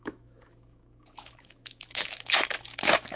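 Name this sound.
pack wrapper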